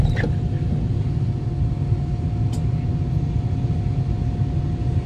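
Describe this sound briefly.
Kawasaki C151 train's GTO-VVVF inverter and traction motors pulling away from a station, a steady whine over the low rumble of the moving car, heard from inside the carriage. The pickup sounds normal: the motor fault on this car has been fixed.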